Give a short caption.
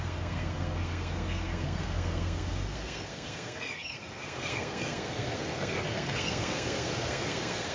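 Ocean surf breaking on a beach: a steady wash of waves.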